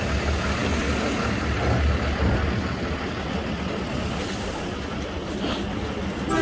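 Steady low city traffic rumble as a large SUV drives past close by. About six and a half seconds in, a car horn starts sounding, a loud steady blare that is still going at the end.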